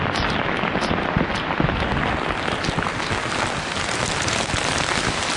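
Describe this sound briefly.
Pouring rain falling on the bush, with single drops striking close to the camera.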